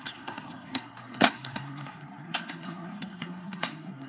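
Stunt scooter wheels rolling and clacking on a concrete skatepark bowl, with scattered sharp clacks and knocks, the loudest about one and a half seconds in. A low drone rises slightly under them from then until near the end.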